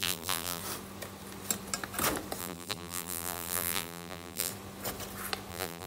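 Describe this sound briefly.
Gloved hands handling a steel knife blank with pins set in its holes: scattered small metal clicks, taps and short scrapes.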